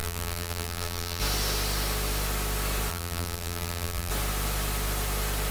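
Steady low electrical hum with a faint hiss from the microphone and sound system, unchanging throughout.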